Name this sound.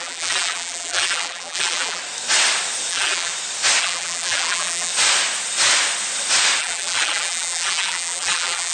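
steam locomotive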